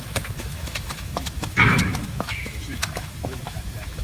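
A mustang's hooves stepping, irregular clicks and thuds, with a brief louder sound about two seconds in.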